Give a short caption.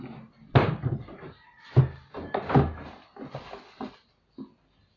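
Plastic parts of a flat-mop bucket knocking and clicking as they are handled and fitted together.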